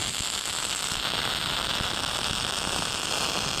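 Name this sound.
welder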